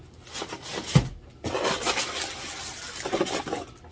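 Plastic packaging wrap crinkling and rustling as it is handled for about two seconds, after a single sharp knock about half a second in.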